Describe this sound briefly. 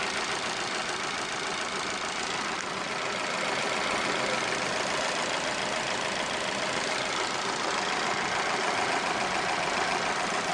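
Opel Mokka's 1.6 Ecotec four-cylinder petrol engine idling steadily, heard with the bonnet open.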